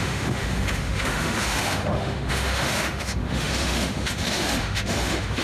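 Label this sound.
concrete pour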